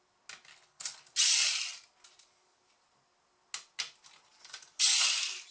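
Electric screwdriver running in two short bursts, about a second in and again near the end, turning the screws on a laptop's underside. A few sharp clicks of the tool and bit come just before each burst.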